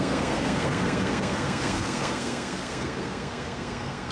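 CityRail K-set double-deck electric train pulling away, the running noise of its motors and wheels on the rails slowly fading as it moves off.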